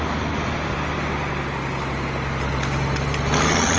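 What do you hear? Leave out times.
Heavy vehicle's engine running as it is driven, its revs rising and falling.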